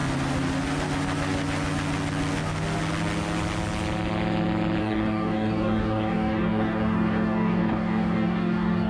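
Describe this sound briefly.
Magni M16 gyroplane's engine and pusher propeller, heard from on board, going up to full power for takeoff.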